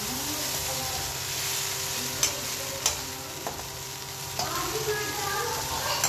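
Poha with peanuts frying in a kadhai, stirred with a slotted metal spatula: a steady sizzle with scraping and several sharp clinks of the spatula against the pan.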